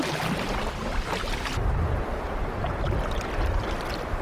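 Water splashing and trickling around a kayak's hull and paddle. About two seconds in the sound changes abruptly to a low rumble of wind on the microphone with faint water clicks.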